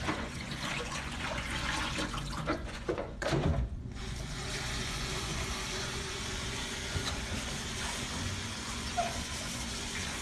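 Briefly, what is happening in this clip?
Kitchen tap running into a stainless steel sink while cabbage leaves are rinsed in a plastic bowl under it. Light knocks and rustling of the leaves and bowl come first.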